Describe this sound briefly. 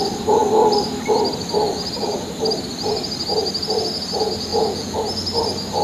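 Mantled howler monkey calling.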